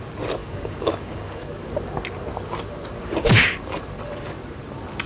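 Close-up chewing and wet mouth sounds of someone eating water apple pieces coated in tamarind chili sambal (rujak jambu air), with small clicks and smacks and one louder bite about three and a half seconds in.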